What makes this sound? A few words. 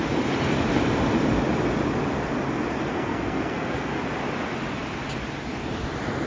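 ocean waves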